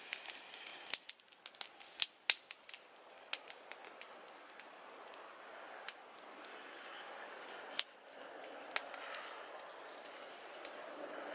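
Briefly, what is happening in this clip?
Small wood fire crackling.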